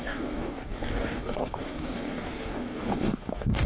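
Mountain bike rolling fast over a dirt singletrack: steady tyre and wind noise with a few knocks and rattles, then a burst of loud clattering knocks near the end as the bike jolts over rough ground.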